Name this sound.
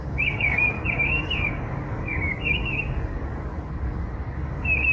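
bird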